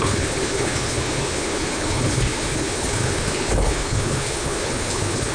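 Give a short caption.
Boiled cluster beans sizzling steadily in hot oil in a nonstick frying pan, with a spatula stirring them now and then.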